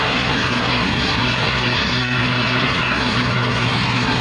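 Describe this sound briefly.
A motor running steadily: a low, unchanging hum with an even rushing noise over it.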